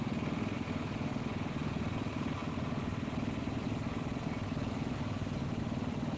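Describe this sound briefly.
Small petrol engine driving a sugarcane juice press, running steadily.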